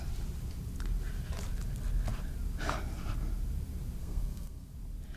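Steady low room rumble with faint rustles and small clicks, and a short breath intake near the end just before a woman starts singing unaccompanied.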